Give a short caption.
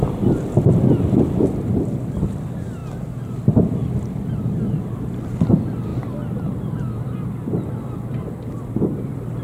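Distant fireworks going off.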